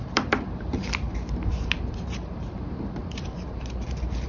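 Hands handling and pressing a folded-paper bookmark on a tabletop: faint paper rustling with a few scattered light clicks.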